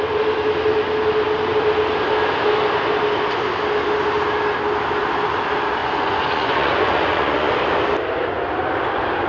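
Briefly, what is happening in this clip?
An Airbus A380's four Rolls-Royce Trent 970 turbofans running at take-off power during the take-off roll.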